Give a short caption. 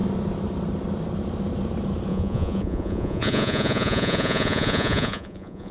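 A machine motor runs steadily with a low hum.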